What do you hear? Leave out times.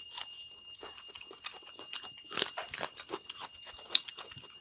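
Close-miked chewing and crunching of smoked duck meat, with many short, sharp crunches and mouth clicks, over a steady high-pitched whine.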